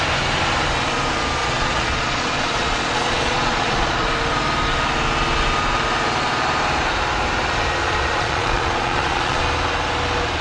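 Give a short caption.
Mercedes-Benz Unimog U 5023's four-cylinder turbo-diesel engine pulling under load up a steep slope, a steady drone with a faint whine that drifts slowly in pitch.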